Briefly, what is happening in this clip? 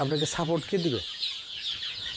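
A crowded flock of young deshi chicks peeping continuously, a dense chorus of many short, high chirps overlapping without a break.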